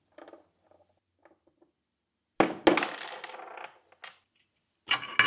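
Steel gears from a 1978 Land Rover Series 3 gearbox being slid off the main shaft and handled: faint metal clicks and scrapes, then a sharp metallic clank that rings briefly about two and a half seconds in, and a few more clinks near the end.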